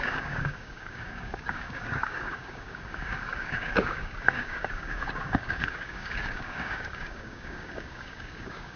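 Kayak paddled through shallow water and run up onto a sandy beach: faint water swishing with scattered knocks and clicks from the paddle and hull, over a steady faint high hum.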